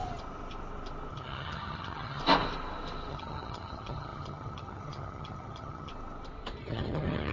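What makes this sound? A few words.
siren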